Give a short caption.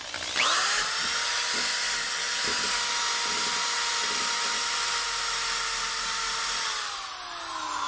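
Handheld drill spinning a wire wheel brush against rusty car-body steel, stripping the rust to bare metal ready for welding.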